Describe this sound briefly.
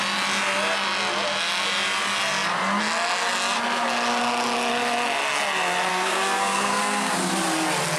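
Small hatchback autocross race cars running on a loose dirt track, engines revving up and falling back again and again as they accelerate, shift and brake through the corners.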